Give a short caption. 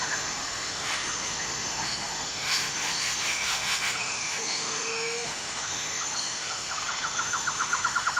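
Forest ambience: a steady, high insect drone.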